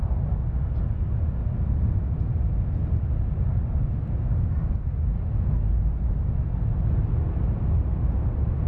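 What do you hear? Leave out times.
Cabin running noise of an N700-series Shinkansen train at speed: a steady low rumble.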